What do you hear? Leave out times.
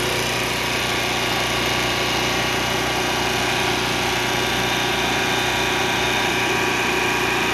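Kohler 5EKD fuel-injected marine generator running steadily at constant speed with its soundproofing enclosure off.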